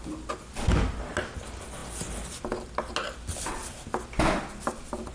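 Pencil scratching and tapping on a sheet of paper lying on a wooden tabletop, with a handful of short, sharp knocks, the loudest about a second in.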